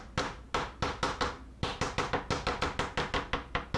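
Ball-peen hammer tapping aluminium workpieces down in a machine vise, seating them against the vise base before it is tightened. Sharp, ringing metal taps: a few spaced ones, a brief pause just under two seconds in, then quick, even tapping at about five or six a second.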